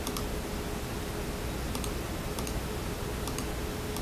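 A few faint, sharp computer mouse clicks, some in quick pairs, over near-silent room tone.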